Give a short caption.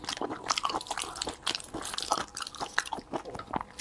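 Close-miked eating of raw marinated shrimp: wet sucking at the shells, shell cracking and peeling, and chewing, as a dense run of small clicks and smacks with a few longer slurps.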